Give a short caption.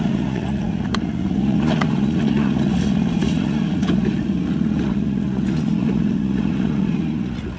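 Land Rover Defender's engine pulling under load as it crawls up a rocky hill climb.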